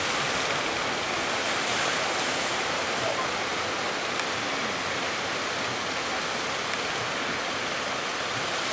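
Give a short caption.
Steady rushing roar of breaking surf and churning seawater, an even wash of noise without distinct strokes.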